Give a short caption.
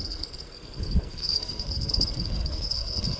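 Insects chirring in a steady, high, even drone over a low rumble.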